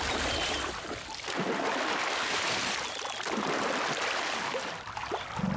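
Wet mud splattering and squelching as elephants fling mud over their bodies and wallow in a muddy pool, with several sudden sloppy slaps. A low steady hum comes in near the end.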